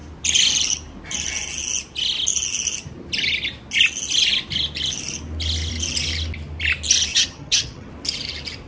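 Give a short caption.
Budgerigar chicks chirping: short, high-pitched calls in quick, overlapping runs with brief pauses between them.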